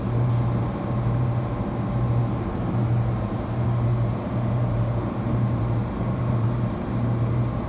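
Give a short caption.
R46 subway train standing at the platform.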